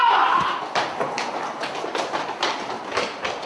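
Several people running on a concrete walkway: quick, uneven footfalls, about three or four a second, fading as they move away. A shout trails off at the start.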